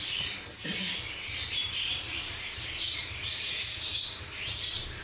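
Birds chirping in quick, irregular short calls, with a soft knock about half a second in.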